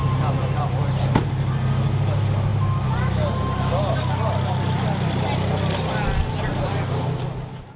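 A car engine idling steadily, a low even rumble that drops away about six seconds in, with people chatting faintly behind it and a single sharp click early on.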